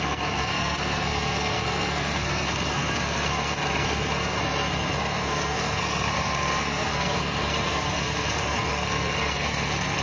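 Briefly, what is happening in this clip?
A traditional dhow's inboard engine idling, with a steady, even low hum.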